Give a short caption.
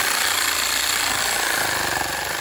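Cordless reciprocating saw cutting through an old weathered wooden post with a steady, rough buzzing.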